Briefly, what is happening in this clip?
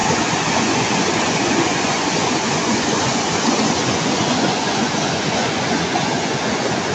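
Fast mountain river rushing over rocks and rapids, a steady whitewater roar without a break.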